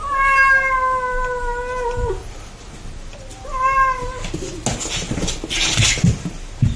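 British Shorthair cat giving a long, slightly falling yowl, then a shorter second meow. The two cats then grapple, with scuffling noise and a few thumps on the wooden floor near the end.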